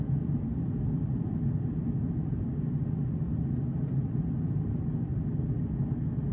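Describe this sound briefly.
Steady, even cabin drone of an Airbus A330 in flight, a low rumble of engine and airflow noise heard from inside beside the wing, with the engines at climb power after takeoff.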